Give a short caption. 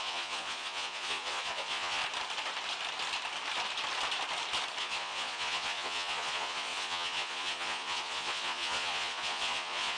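Heavy hail and rain pelting down on the roof overhead and the surroundings.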